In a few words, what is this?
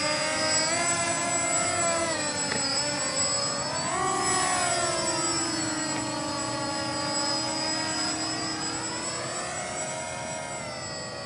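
drone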